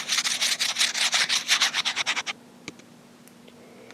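Chalkboard eraser wiping sound of a blackboard drawing app as the board is cleared: rapid back-and-forth rubbing strokes that stop about two and a half seconds in, followed by a single click.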